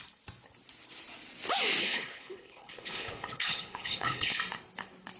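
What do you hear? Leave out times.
Cutlery and dishes clinking and clattering on a table, with a handful of louder sharp clatters spread irregularly through.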